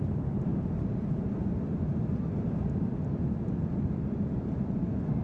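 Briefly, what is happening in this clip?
Cabin noise inside an Airbus A330 moving slowly on the ground after landing: a steady low rumble of the engines and the rolling gear.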